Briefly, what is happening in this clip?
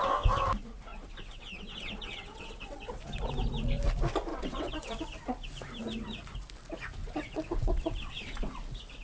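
A flock of hens clucking, many short repeated clucks overlapping.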